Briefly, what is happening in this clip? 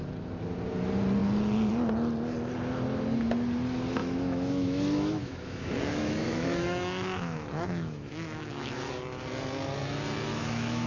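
Several race car engines accelerating past one after another, each one's pitch climbing in repeated sweeps as it pulls away, over a steady low engine rumble.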